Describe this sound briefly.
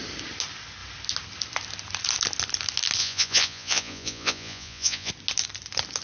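Crinkly plastic wrapping on a translucent bar of soap, squeezed and rubbed between the fingers close to the microphone: irregular crackling in bunches, with a few short quieter pauses.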